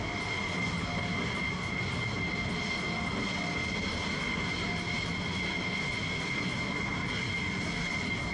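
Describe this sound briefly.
Jet engines of several parked F-16 Fighting Falcons idling: a steady, loud high-pitched whine over a constant rushing noise.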